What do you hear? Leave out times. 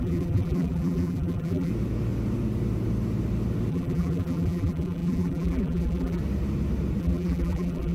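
Light single-engine propeller airplane's engine and propeller running at low power, heard from inside the cockpit, with air rushing past during landing and rollout.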